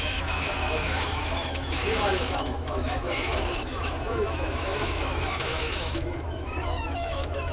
sea room, Novigrad, Croatia - moody tales
built in closet, open windows